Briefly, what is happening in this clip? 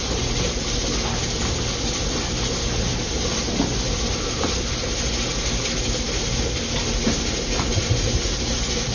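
Steady kitchen hiss with a low hum underneath, like steam from pots cooking on a stove.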